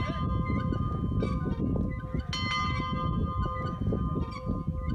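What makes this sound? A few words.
church bell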